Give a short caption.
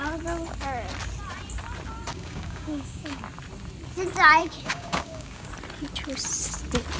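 Children's voices calling out in short bursts.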